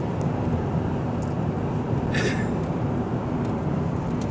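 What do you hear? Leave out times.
Steady road and engine noise inside a car cruising on a highway: a low drone under an even tyre hiss.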